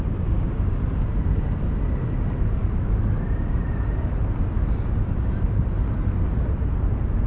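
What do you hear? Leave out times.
Steady low rumble and hiss of outdoor background noise.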